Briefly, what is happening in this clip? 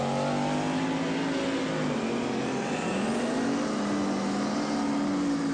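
A drag-racing Fox-body Mustang.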